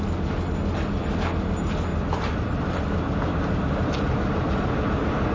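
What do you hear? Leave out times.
Narrowboat's engine running steadily while cruising, a low even throb with a regular pulse.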